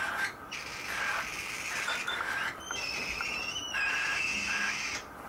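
Baby cockatiels making repeated raspy, hissing begging calls at hand-feeding time, with one held whistle-like call of about a second, two and a half seconds in.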